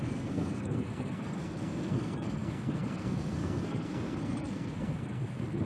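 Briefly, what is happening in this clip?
Wind buffeting the microphone of a moving motorcycle, over the bike's engine and passing road traffic.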